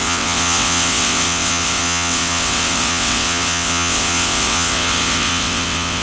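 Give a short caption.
Sawmill machinery running steadily.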